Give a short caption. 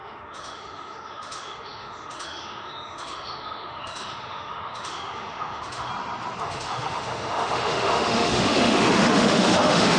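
Level-crossing warning bell ringing with regular, evenly spaced strokes.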